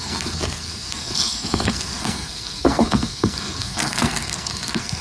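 Scattered light taps and brief rustles of a cardboard box and its plastic wrapping being handled, with a cluster of rustling about three seconds in.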